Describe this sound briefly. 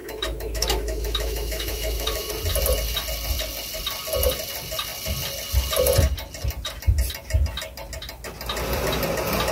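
A 1915 Gustav Becker P42 clock movement, bare of its case, ticking as its escapement runs. Irregular rubbing and scraping from handling sounds over the ticking at times.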